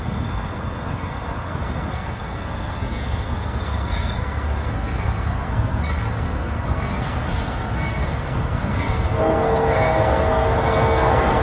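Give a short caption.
Two BNSF GE Dash 9-44CW diesel locomotives approaching at the head of a freight train, their engine rumble growing steadily louder.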